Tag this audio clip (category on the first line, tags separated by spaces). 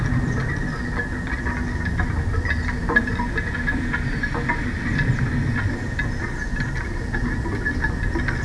Soundscapes > Nature
data-to-sound natural-soundscape nature artistic-intervention sound-installation soundscape field-recording alice-holt-forest raspberry-pi weather-data Dendrophone phenological-recording modified-soundscape